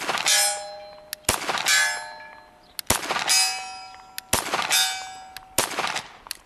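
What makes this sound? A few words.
pistol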